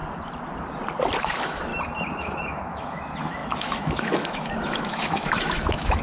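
Hooked trout splashing and thrashing at the creek's surface as it is played toward a landing net, with irregular sloshes and splashes over the stream's flow; the splashing grows louder and more frequent near the end.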